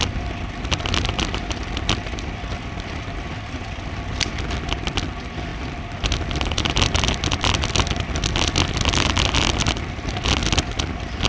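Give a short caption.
Wind buffeting and road rumble on the microphone of an action camera riding on a bicycle during a road climb. Frequent crackling knocks come from road vibration.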